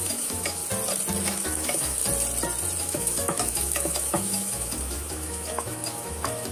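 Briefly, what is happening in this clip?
Onions frying in hot oil in a nonstick pot: a steady sizzle with frequent clicks and scrapes as a wooden spatula stirs them against the pan.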